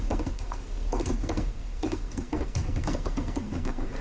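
Typing on a computer keyboard: quick, irregular key clicks, with one sharper keystroke near the end.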